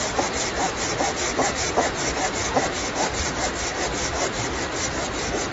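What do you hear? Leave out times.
Red-handled hand saw cutting through a peeled wooden log, in a steady run of quick back-and-forth strokes with the teeth rasping in the wood.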